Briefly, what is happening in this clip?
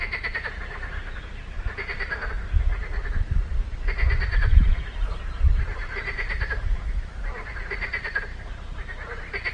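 Frogs croaking in a pond.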